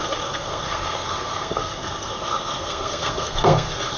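Steam iron sliding over a sheet of paper on a wooden table, a faint rustle. About three and a half seconds in comes a sharp knock, followed by a lighter one half a second later.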